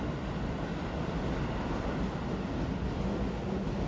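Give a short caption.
Keisei 3050 series electric train accelerating away from a station platform.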